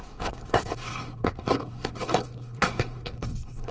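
Plastic DVD case and its fold-out paper booklet being handled: a string of sharp clicks at irregular intervals with light paper rustling between them, the sharpest click a little under a second in.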